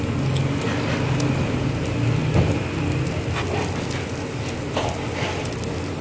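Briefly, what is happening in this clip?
Oiled paratha frying on a hot tawa, sizzling with scattered small crackles and pops over a low steady hum.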